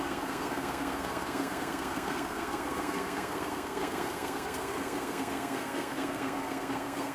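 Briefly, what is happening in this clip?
1998 BMW R1100R's air/oil-cooled boxer twin idling steadily during an idle test of the salvaged engine.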